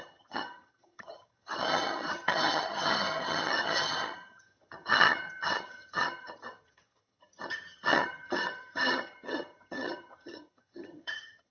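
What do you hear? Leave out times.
A Labradoodle licking a ceramic plate clean and shoving it across floor tiles: the plate scrapes and clatters on the tiles with a faint ring, mixed with the dog's licking. It comes in spells of longer scraping and quick runs of short knocks, with brief pauses between.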